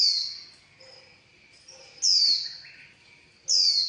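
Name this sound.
animal call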